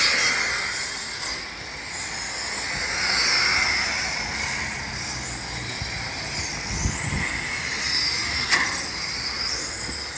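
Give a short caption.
Electric 1:10 scale RC touring car running laps. Its motor whines, rising sharply in pitch again and again as it accelerates, and the sound swells each time the car passes close by.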